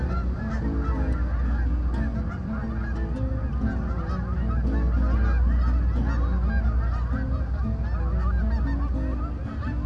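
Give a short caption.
A large flock of Canada geese honking continuously, with many calls overlapping into a dense chorus.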